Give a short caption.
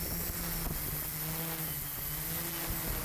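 Quadcopter's electric motors and propellers, heard from the aircraft's own camera, buzzing steadily with a pitch that rises and falls as it manoeuvres. Wind on the microphone adds a low rumble at times.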